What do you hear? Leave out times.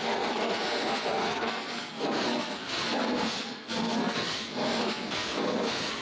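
Tram running on the rails.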